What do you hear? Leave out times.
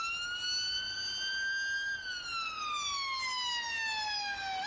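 Ambulance siren on a wail: each cycle sweeps up quickly.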